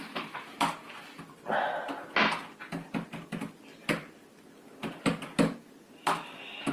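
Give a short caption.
Rustling of a fabric scarf against hair as it is tied around a head for a blindfold.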